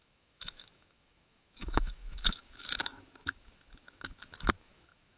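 Handling noise on the camera: crackly rubbing and knocks as it is moved against a fleece jacket, with a burst of rustling and a dull thump about one and a half seconds in and a couple of sharper knocks near the end.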